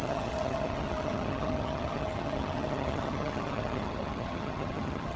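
Steady low rumble with hiss, like a machine or vehicle running, with a faint humming tone that fades out about two and a half seconds in.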